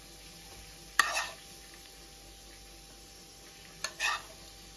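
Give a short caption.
Chicken malai kababs sizzling gently in cream in a pan over a low flame, with a cooking utensil clinking against the pan now and then, about a dozen times.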